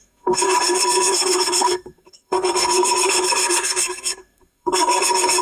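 Exhaust valve being lapped into its cylinder-head seat with silicon carbide grinding paste, turned back and forth by a valve-grinding stick spun between the palms. It makes a gritty metal-on-metal rasp with a ringing note, in four spells of one to two seconds with short pauses between them.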